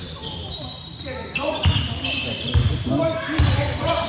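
Basketball dribbled on a hardwood gym floor: a few bounces a little under a second apart in the second half, with players' voices and shoe squeaks around them.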